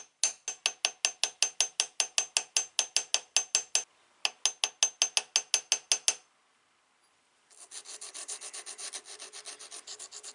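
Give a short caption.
Small hand file worked on the metal of a jeweler's saw frame.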